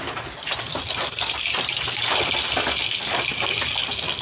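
Mustard oil poured into a hot karai, hissing and sizzling as it heats. The hiss starts about half a second in, with small crackles through it.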